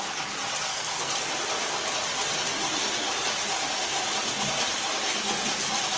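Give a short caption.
Märklin HO model train running past on the layout.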